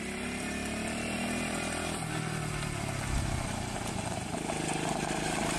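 50cc quad bike's small engine running as the quad approaches, getting steadily louder, its pitch rising and falling a little with the throttle.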